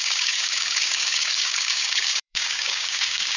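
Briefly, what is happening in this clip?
Water of a small garden stream running and splashing over stones.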